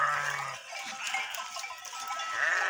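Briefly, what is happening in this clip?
Sheep in a grazing flock bleating.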